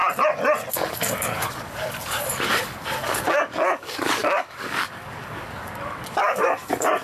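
Siberian huskies playing, giving short barks and yips in three quick clusters: near the start, around the middle, and near the end.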